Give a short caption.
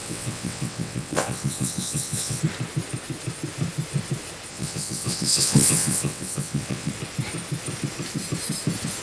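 Gyuto kitchen knife blade being polished on an ultra-soft uchigumori natural sharpening stone.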